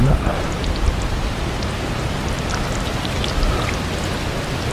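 Shallow muddy water sloshing and dripping as an arm gropes through it, with many small drips and splashes and a few low thuds of water movement right at the start.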